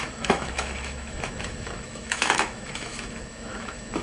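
Latex modelling balloon squeaking and rubbing under the fingers as it is twisted into shape: a few short squeaks, with a tight cluster about halfway through.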